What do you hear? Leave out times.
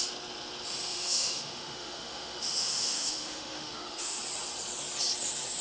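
Belt grinder running on a 120-grit belt while a knife handle scale is pressed against it in repeated passes.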